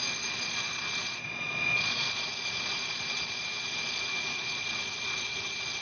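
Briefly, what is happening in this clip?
Homemade hand drill with a 555 DC motor running at high speed with a steady high whine.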